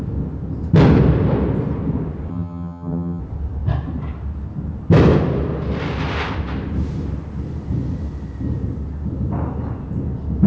Sound effects > Other
Firework distant
Recorded in an interior garden during Halloween. Zoom h4n
field-recording, firework